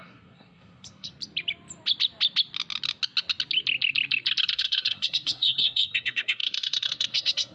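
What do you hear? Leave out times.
Male black-browed reed warbler singing.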